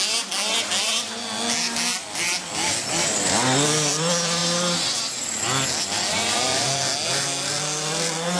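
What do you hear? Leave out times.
Small two-stroke petrol engines of 1/5-scale off-road RC cars revving up and down as they race, several at once, their pitch rising and falling over and over.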